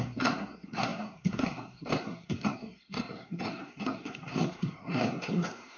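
Tailor's shears cutting through folded dress fabric on a cutting table: a steady run of short crunching snips, about three a second, with one sharper click near the end.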